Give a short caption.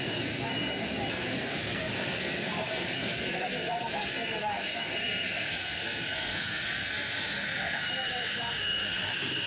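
Cirrus Vision Jet's single Williams FJ33 turbofan running as the jet taxis: a loud, steady high whine over a broad rush of jet noise.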